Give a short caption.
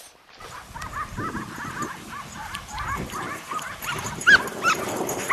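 Boar-hunting dogs yelping and barking in quick, high yips.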